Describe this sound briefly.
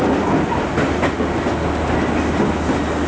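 Chichibu Railway 5000-series electric train running, heard from inside the driver's cab: a steady rumble of wheels on the rails with a constant low hum and a few faint clicks from the track.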